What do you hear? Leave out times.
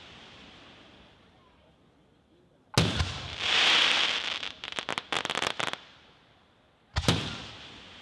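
Aerial firework shells bursting.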